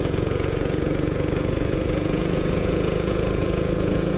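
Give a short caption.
Realtree RT200 mini bike's 196cc single-cylinder engine, with a custom exhaust and its governor spring zip-tied, running under throttle as the bike is ridden, its revs holding fairly steady for most of the time.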